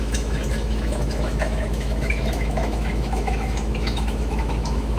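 Pinot Grigio wine being poured from a bottle into a measuring cup: a faint trickle and drip with scattered small clicks, over a steady low hum.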